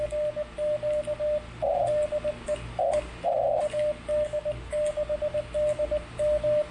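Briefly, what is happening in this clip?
Morse code sidetone from a radio keyer, a steady mid-pitched beep, sent with a 3D-printed mini iambic paddle: runs of short, even dits broken by a few longer dahs, with faint clicks of the paddle levers.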